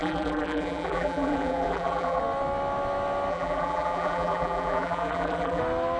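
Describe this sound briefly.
Kawasaki ZX-10R inline-four sportbike engine at highway speed, heard from the rider's seat.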